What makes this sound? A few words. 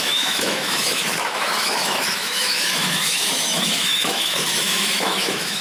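RC truck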